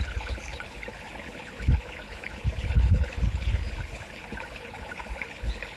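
Shallow stream trickling steadily, with a few low thumps about one and a half and two and a half seconds in.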